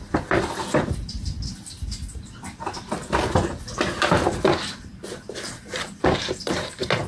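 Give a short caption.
A cat pawing, scratching and pushing a cardboard box across a wooden floor: irregular scrapes, taps and cardboard rustles.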